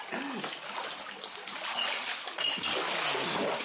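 Water splashing and sloshing around people wading waist-deep, in irregular bursts, with faint voices in the background.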